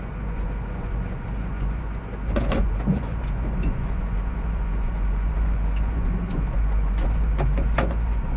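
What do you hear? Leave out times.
Ford F-450 tow truck's Power Stroke diesel engine running steadily, with scattered sharp clicks and knocks.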